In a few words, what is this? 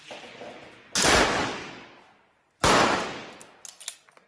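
rifle shot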